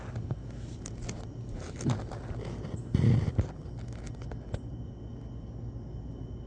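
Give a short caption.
Handling noise as a phone camera is moved.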